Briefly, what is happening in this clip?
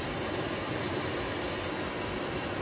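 Car heater blower running steadily, air rushing from the vents with an even, unchanging sound.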